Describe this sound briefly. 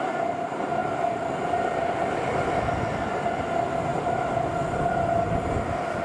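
An electric passenger multiple-unit train passes with a steady whine over its running noise.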